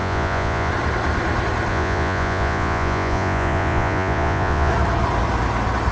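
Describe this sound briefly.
Fishing boat's engine running steadily, a constant low hum with a noisy wash over it.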